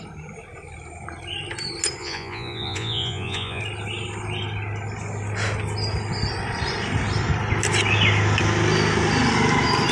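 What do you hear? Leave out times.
Small birds chirping in the background.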